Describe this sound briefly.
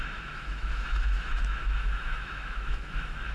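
Mountain bike descending a dirt singletrack, heard from a helmet-mounted camera: wind buffets the microphone with a low rumble that rises and falls, over a steady hiss of the ride.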